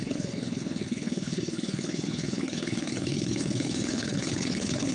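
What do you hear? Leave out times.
Engine of a passing motor vehicle.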